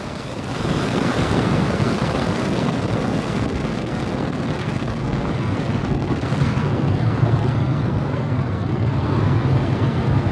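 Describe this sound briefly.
Falcon 9 rocket's nine Merlin 1D first-stage engines running during ascent.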